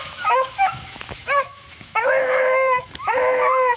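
Beagle hounds baying while running a rabbit: a few short yelping notes, then two long drawn-out bawls.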